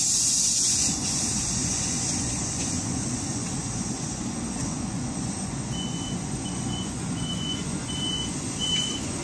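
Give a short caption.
Long Island Rail Road electric train standing at the platform after stopping.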